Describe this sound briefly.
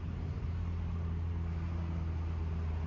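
Honda sedan's engine and aftermarket muffler under acceleration, heard from inside the cabin.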